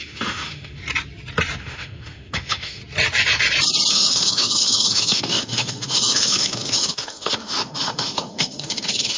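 120-grit sandpaper rubbed by hand over small 3D-printed parts coated in hard cured UV resin. A few scattered scratches at first, then from about three seconds in a steady run of quick back-and-forth sanding strokes.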